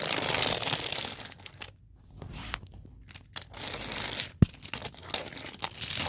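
Rustling, crinkling handling noise in uneven bursts as small plastic toy trains are pushed by hand along plastic track, with a sharp click about four and a half seconds in.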